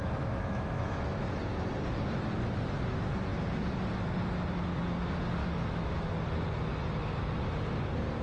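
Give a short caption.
Formula Vee race car's 1200cc air-cooled Volkswagen flat-four engine running hard, heard onboard with wind and road rush.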